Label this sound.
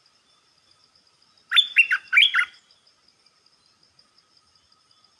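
bulbul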